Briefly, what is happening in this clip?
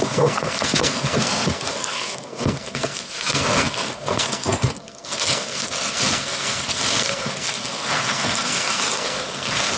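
Bubble wrap and packing material crinkling and rustling as it is pulled out of a cardboard box and unwrapped by hand.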